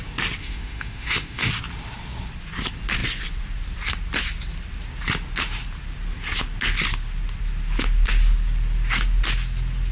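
A deck of tarot cards being shuffled by hand: short, irregular card snaps and slides, about one or two a second.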